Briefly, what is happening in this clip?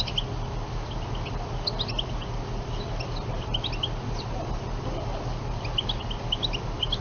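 European goldfinches calling: short, high chirps and twitters scattered throughout, over a steady low hum.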